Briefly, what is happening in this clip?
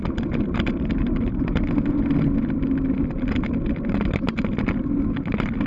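Wind buffeting the microphone of a handlebar-mounted camera on a bicycle descending at speed, over the hum of the tyres on asphalt, with frequent sharp knocks and rattles from the bike over the rough, cracked road surface.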